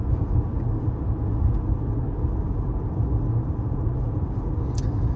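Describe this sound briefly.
Car driving, a steady low rumble of engine and road noise with no break.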